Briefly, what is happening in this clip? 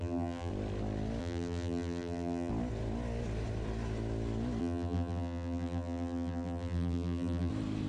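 Enduro motorcycle engine ridden hard, its pitch climbing and dropping again and again as the throttle is opened and shut.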